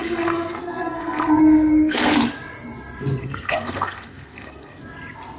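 Water pouring in a thin stream from a jug into a stainless steel tumbler held over a cooking pot, with a sharp splash about two seconds in; it fades toward the end.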